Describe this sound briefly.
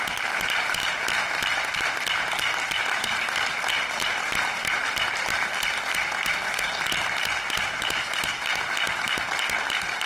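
Crowd applauding at length: dense, steady clapping from many hands.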